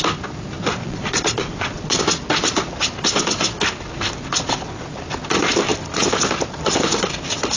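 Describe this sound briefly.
A cat's paws batting and scratching at a sheet of paper on a wooden floor, with a thin stick drawn across the paper: repeated quick, irregular scratching and rustling strokes, often in rapid clusters.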